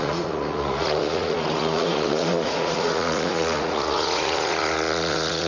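Speedway motorcycle's single-cylinder methanol engine running hard as the bike laps the dirt track. Its pitch dips about three and a half seconds in, through the bend, then climbs steadily as it accelerates down the straight.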